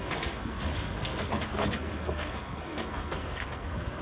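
A few short knocks and scrapes as a coffin is slid into the back of a hearse, the sharpest about one and a half seconds in, over a low steady rumble.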